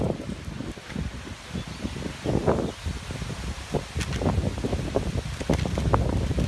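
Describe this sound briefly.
Strong, gusty wind buffeting the microphone: a steady low rumble with irregular louder gusts.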